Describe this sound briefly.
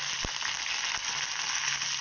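Hot oil sizzling steadily in a small wok around freshly added curry leaves, green chillies, cashews and dals during a tempering, with a few sharp pops.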